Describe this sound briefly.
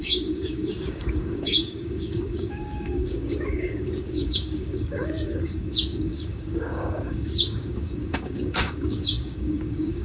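Small birds chirping outdoors.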